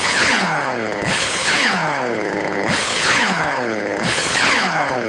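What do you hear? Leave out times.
Novarossi 28-7 .28 nitro engine being run in. It is blipped a few times.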